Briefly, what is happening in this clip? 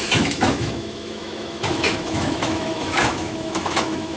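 Mushroom spawn production machine running: a steady hum under irregular clattering clicks and knocks from its chain-and-sprocket mechanism, with a few short bursts of hissing.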